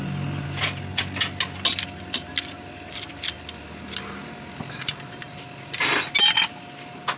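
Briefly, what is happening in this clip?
Steel hand tools and a feeler gauge clinking against a tractor engine's valve rocker gear during valve clearance adjustment.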